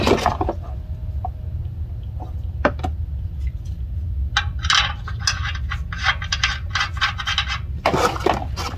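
Fill plug being handled and threaded by hand into the fill hole of a rear differential cover. Light metallic clicks and clinks: a few scattered ones at first, then a run of quick small clicks from about halfway, and a louder cluster near the end.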